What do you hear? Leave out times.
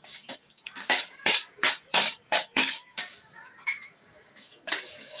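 Close eating sounds at a meal.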